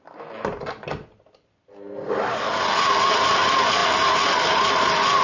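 A few knocks, then an electric stand mixer starts about one and a half seconds in, its dough hook kneading dough. The motor runs steady and very noisy, with a slightly wavering whine, and cuts off suddenly near the end.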